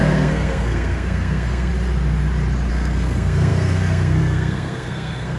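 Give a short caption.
A motor vehicle's engine rumbling past.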